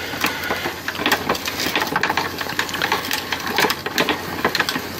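Plastic crank and paddle mechanism of a 1993 Mattel McDonald's Happy Meal Hamburger Snack Maker toy being turned by hand, giving a run of faint, uneven clicks and ticks, a few each second.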